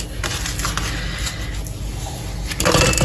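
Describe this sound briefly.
Paring knife slicing a cucumber on a bamboo cutting board.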